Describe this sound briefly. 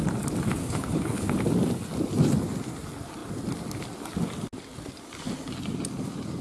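Mountain bike rolling over a dirt and gravel track: tyres crunching and the bike rattling over the bumps, with a low rumble of wind on the microphone.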